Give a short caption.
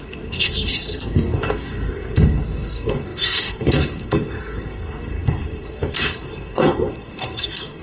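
Construction paper squares rustling and tapping as they are picked up and pressed onto glued plastic elephant-ear pieces, with scattered small clicks.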